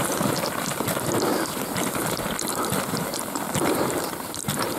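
Skis sliding uphill through snow and ski poles planting, giving an uneven series of soft crunches and clicks.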